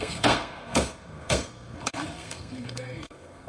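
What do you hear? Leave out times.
Hammer blows.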